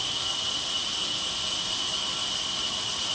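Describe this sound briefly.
Sawmill bandsaw machine running with a steady high-pitched whine.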